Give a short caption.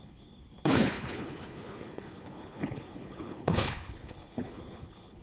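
A 3-inch consumer fireworks cake firing its shells one by one.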